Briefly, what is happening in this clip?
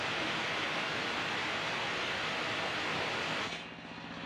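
Large circular saw blade ripping lengthwise through a coconut-palm (glugu) log, a loud, steady hiss of cutting.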